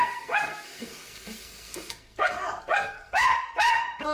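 Samoyed barking loudly: two barks, a pause of about two seconds, then four more barks about half a second apart.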